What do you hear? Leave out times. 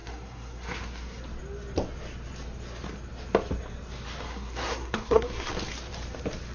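Handling noise from sealed cardboard trading-card hobby boxes being moved and set down on a table: scattered light taps, knocks and rustles.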